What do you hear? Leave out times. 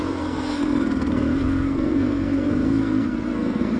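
2022 Beta 300 RR two-stroke enduro motorcycle running under load while being ridden on a trail, its engine note dipping briefly a few times as the throttle comes off, with occasional knocks.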